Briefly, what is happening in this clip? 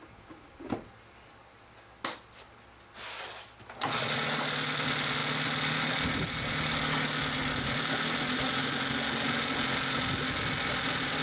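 A few clicks and knocks as the outboard's cowling is fitted.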